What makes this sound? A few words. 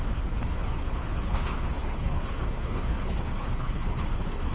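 car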